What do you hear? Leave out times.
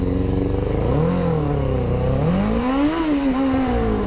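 Suzuki sportbike's engine pulling away.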